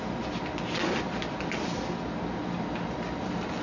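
A small cardboard package being handled and opened by hand: one sharp snap about a second in, then a few faint ticks and rustles.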